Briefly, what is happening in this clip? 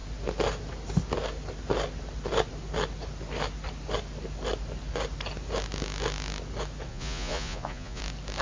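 A person biting into a raw cucumber.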